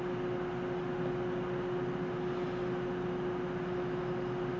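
Steady drone of cooling fans in running bench test equipment: an even rushing noise with a constant mid-pitched hum tone.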